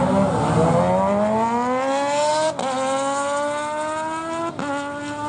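A car and a motorcycle launching in a drag race: engines accelerating hard with a climbing pitch, broken by quick upshifts about two and a half and four and a half seconds in.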